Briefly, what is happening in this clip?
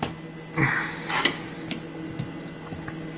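Hands handling a plastic action figure and its accessories: a few light clicks and taps.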